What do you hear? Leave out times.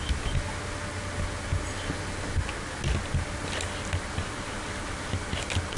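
Computer keyboard keystrokes.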